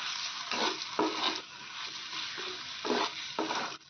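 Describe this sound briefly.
Steel spatula stirring and scraping potato curry around a kadai, with the oil sizzling underneath.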